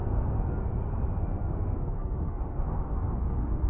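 Yamaha YBR 125G motorcycle ridden at a steady speed: a steady rush of wind on the helmet-mounted microphone over the low drone of the engine and road noise.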